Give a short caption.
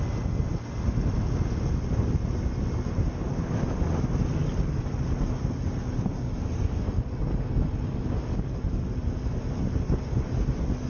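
Steady rush of wind over the microphone with the engine and road noise of a motor scooter cruising at speed.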